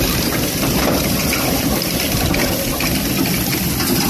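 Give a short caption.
Hay loader being pulled across a field, its rake and slatted elevator rattling and rustling as they lift loose hay, with scattered knocks.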